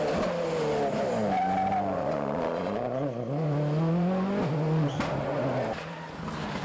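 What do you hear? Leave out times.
Turbocharged four-cylinder rally cars passing one after another at full speed, their engines revving up and falling away through gear changes. There are about three passes.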